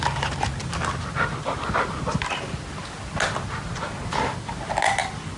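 Golden retriever sniffing and breathing in short puffs with its nose down at a live crab. Two sharp clicks stand out, about three and a half and five seconds in.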